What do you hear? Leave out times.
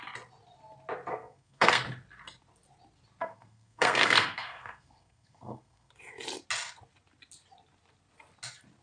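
Slurping noodle soup.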